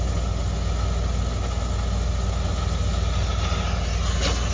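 Steady low mechanical hum with no change, and a faint click about four and a half seconds in.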